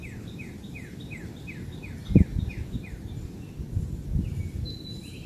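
A bird calling: a run of about ten short falling notes, roughly three a second, that fades out after about three seconds. A single low thump sounds about midway and is the loudest event.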